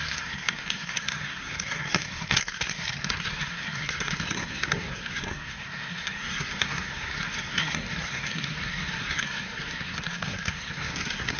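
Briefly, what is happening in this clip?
29er mountain bike rolling over a rocky dirt trail: steady tyre noise with constant small clicks, knocks and rattles from the bike jolting over stones.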